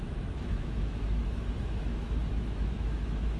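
Car cabin noise while driving through a road tunnel: a steady low rumble of engine and tyres on a wet road.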